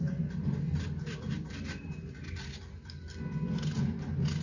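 Knife slicing a peeled cucumber held in the hand, an irregular run of short, crisp cuts.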